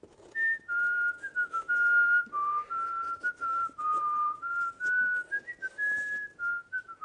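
A person whistling a tune: single clear notes stepping up and down, starting about half a second in.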